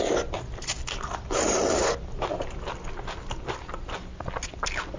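Close-miked eating of cold agar-jelly noodles in chilled broth: two loud slurps from a spoon, a short one at the start and a longer one about one and a half seconds in, then chewing with many small wet clicks and crunches.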